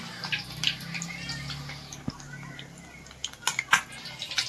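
Fish pieces frying in hot mustard oil, a steady sizzle broken by scattered sharp crackles and pops, several coming close together near the end.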